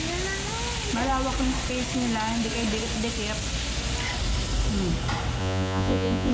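Meat sizzling steadily on a tabletop Korean barbecue grill plate as it is turned with tongs, with a woman's voice talking over it.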